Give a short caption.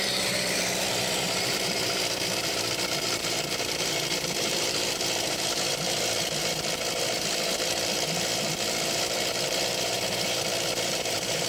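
Small 1963 Johnson 5 1/2 hp two-cylinder two-stroke outboard pull-started in a test tank.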